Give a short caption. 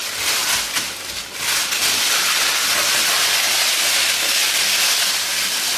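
Thin plastic bag crinkling and rustling in irregular bursts as a ball of gingerbread dough is wrapped in it by hand, after a quieter start with a soft thump of the dough on the wooden board.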